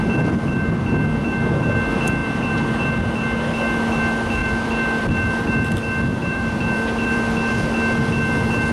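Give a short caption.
Steady diesel engine drone with constant whining tones, over a broad rushing noise, from an idling diesel locomotive and a fire apparatus pumping water through an aerial hose stream. The level stays even throughout.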